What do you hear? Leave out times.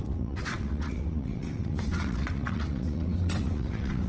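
Scattered small clicks and knocks of handling.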